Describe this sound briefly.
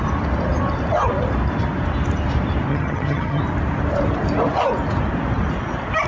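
Dogs giving short yips.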